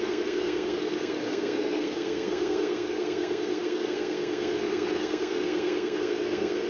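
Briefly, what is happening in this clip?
1/16-scale radio-controlled tanks driving over a gravel road: a steady droning hum from the drive and engine-sound units, over the hissing rattle of plastic tracks on gravel.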